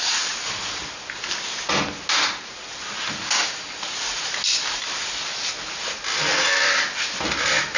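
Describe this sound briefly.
Nylon strap webbing rubbing and being pulled through its buckle as a washing machine is strapped onto a metal hand truck, with scattered clicks and knocks from the frame and strap hardware.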